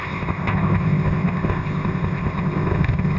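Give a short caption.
A 50 hp outboard motor pushing a boat along at speed: a steady engine drone with wind and water rushing past.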